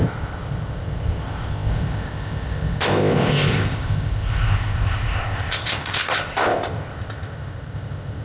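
A Ruger Precision Rifle in 6.5 Creedmoor fires one shot about two and a half seconds in, a sharp crack that dies away over about a second. Some three seconds later comes a quick run of sharp clicks.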